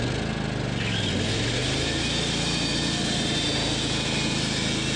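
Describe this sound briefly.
Wood-Mizer bandsaw sawmill running, its engine under load as the band blade cuts into a large Douglas fir log.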